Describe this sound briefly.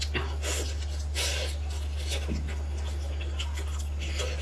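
Close-miked eating sounds: chewing a pan-fried filled pancake (xianbing), with scattered lip smacks and soft crunchy bites.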